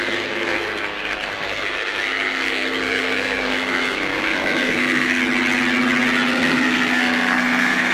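Steady engine drone with several pitched tones that drift slowly, gradually growing louder, as of an approaching motor.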